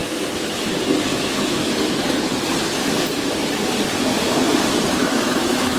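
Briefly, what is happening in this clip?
Märklin model train running on metal track: a steady rolling noise of the electric motor and wheels.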